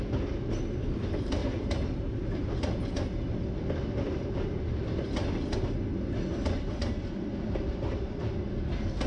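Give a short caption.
Sleeper coaches of a departing long-distance passenger train rolling past close by: a steady rumble of wheels on rail, with repeated clickety-clack clicks as the wheelsets cross rail joints.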